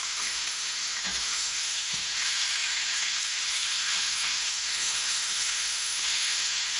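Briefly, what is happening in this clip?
Sliced raw chicken breast sizzling steadily in hot oil in a wok, the frying starting as it hits the oil.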